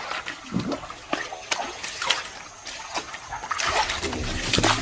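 Water splashing and sloshing as a person wades and works with her hands in shallow river water, in short irregular splashes that grow louder and more continuous near the end.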